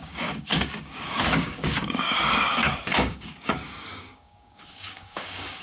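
Knocks, clunks and scraping as a new aluminium radiator is wiggled down into place in a Jeep JK Wrangler's front end. A sharp knock comes at the start and several more follow over the next four seconds, then it goes quieter.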